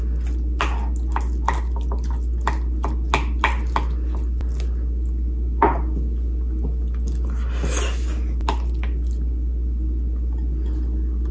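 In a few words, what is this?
spoon and bowl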